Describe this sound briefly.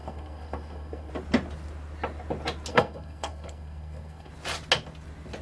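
Hand ratchet and socket loosening T40 Torx bolts on a car window regulator: scattered clicks and metal knocks at irregular intervals.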